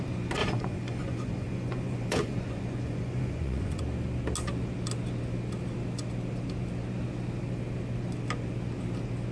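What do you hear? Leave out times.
Scattered light clicks and taps from a reef-light mounting bracket and its legs being handled and fitted together, with small screws started into the bracket with a screwdriver.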